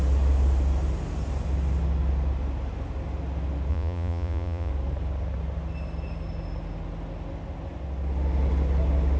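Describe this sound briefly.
Two-car diesel railcar train arriving.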